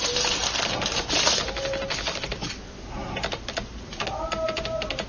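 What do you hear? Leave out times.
A thin low-density polyethylene (LDPE) plastic sleeve crinkling and rustling as it is handled and pulled off a power bank, with a run of small crackles and clicks.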